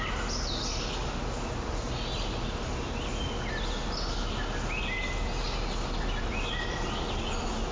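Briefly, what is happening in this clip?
A chorus of many birds chirping and calling busily over a steady low background noise.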